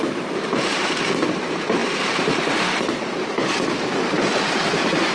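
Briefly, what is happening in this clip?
Fireworks going off without pause across the city.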